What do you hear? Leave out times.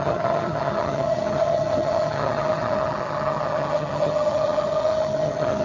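Sur-Ron electric dirt bike under way: a whine from its electric motor and chain drive, with a rushing noise underneath.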